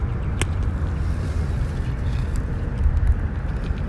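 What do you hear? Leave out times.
Hands picking ripe strawberries among the leaves and straw mulch, over steady outdoor background noise.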